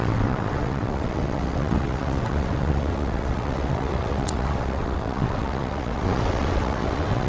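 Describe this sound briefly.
City street traffic noise: a steady low rumble of passing vehicles.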